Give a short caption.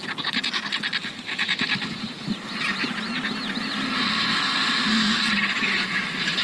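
Griffon vultures squabbling over food.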